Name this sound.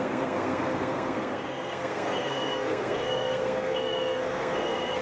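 combine harvester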